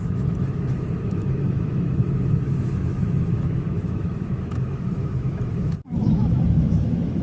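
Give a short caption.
Car cabin noise while driving on a highway: a steady low engine and road rumble.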